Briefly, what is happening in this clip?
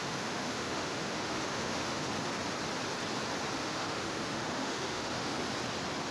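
Heavy rain pouring down in a steady, dense hiss, mixed with floodwater rushing along the street.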